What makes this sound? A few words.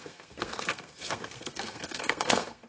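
coffee beans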